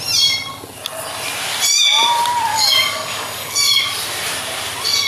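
A young black-and-white kitten mewing in short, high-pitched cries, five times, the second the loudest. It is wet and crying from the cold.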